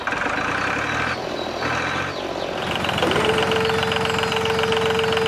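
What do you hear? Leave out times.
Tractor engine running steadily.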